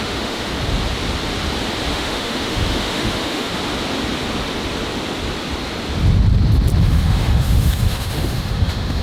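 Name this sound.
wind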